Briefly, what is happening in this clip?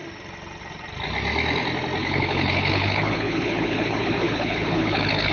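Backhoe loader's diesel engine running under load as it works its front bucket through soil and gravel, the engine note dropping and rising several times. The scrape of stones in the bucket runs beneath it, with a few sharp clicks.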